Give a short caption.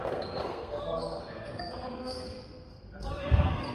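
Volleyball being played in a large gymnasium: sharp ball hits and bounces ring round the hall.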